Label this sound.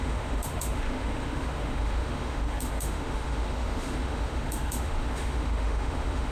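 computer click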